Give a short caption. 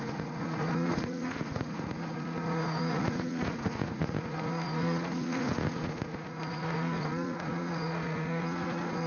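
Backpack brush cutter's small petrol engine buzzing at high revs while its 2.2 mm nylon line cuts grass.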